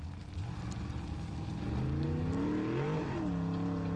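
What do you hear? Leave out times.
Formula Offroad car's engine revving hard on a steep sand hill climb.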